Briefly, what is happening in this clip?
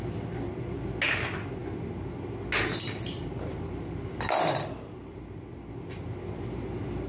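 Metal hand tools clinking and knocking against the steel battery rack and batteries during a UPS battery replacement: about half a dozen sharp, separate clinks.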